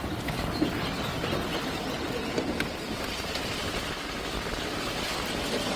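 Safari vehicle driving through the forest: steady engine and road noise with a few small knocks.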